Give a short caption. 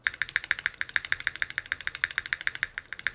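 Typing on a Moment 60% custom mechanical keyboard with lubed, filmed Butter Brown switches, a half-aluminum plate and GMK Striker keycaps: a fast, dense run of keystroke clacks.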